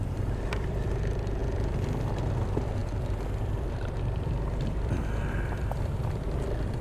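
Yamaha Aerox scooter riding slowly along a gravel track: steady engine and rolling noise with a low rumble.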